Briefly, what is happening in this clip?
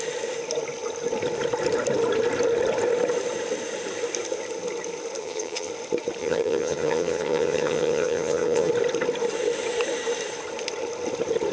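Scuba regulator breathing underwater.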